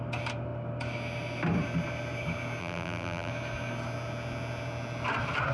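Dixie Narco 320 soda machine vending a can after a jam was cleared: a click, then the vend motor starts running with a steady whine about half a second in, a thud shortly after, and a few clicks and knocks near the end, over the machine's steady hum.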